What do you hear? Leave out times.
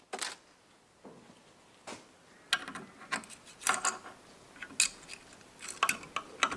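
Small metal parts of a Ford Model A distributor's breaker plate being handled and fitted by hand while a spring goes on: irregular light clicks, clinks and brief scraping.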